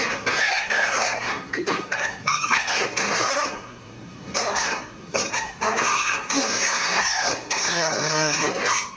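Overblown free-jazz saxophone, honking and squealing in wavering, sliding pitches, with drums and cymbals clattering underneath. The horn drops back briefly about three and a half seconds in and again near the end.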